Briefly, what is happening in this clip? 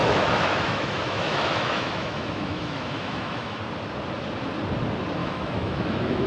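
Jet airliner passing on its landing approach: a faint high engine whine slowly falls in pitch.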